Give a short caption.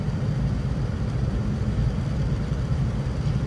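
Boeing 787-9 cabin noise during descent: a low, steady rumble of airflow and engines.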